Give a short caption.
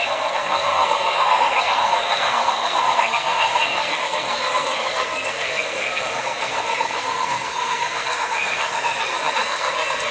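Model train running across the layout's truss bridges: a steady rolling rattle of wheels on track with a fine clicking chatter.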